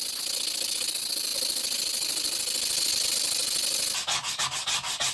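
Small wooden piece hand-sanded on sandpaper wrapped around a block: a continuous scratchy scrubbing for about four seconds, then a quick run of short separate strokes before it stops.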